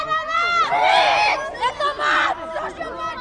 Court-St.-Étienne, Belgique - Scouting
Scouts will begin a citizen action : they will clean the village from the garbages in the woods. Before activity, they scream the rallying songs.
Court-St.-Étienne, Belgium, April 2016